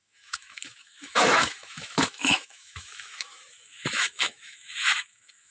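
Footsteps and scrambling through dry grass, dead leaves and loose soil: a string of separate crunches and rustles, the loudest about one and a half seconds in.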